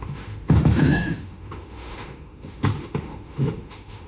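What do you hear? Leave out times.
Kitchenware being handled.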